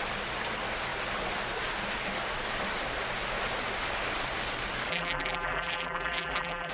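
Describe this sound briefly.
Steady rushing of water and wind aboard a sailing catamaran, with a low steady hum underneath.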